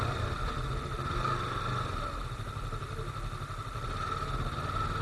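Yamaha R3's 321 cc parallel-twin engine running steadily while the bike is ridden, a low rumble with a steady whine over it and no revving.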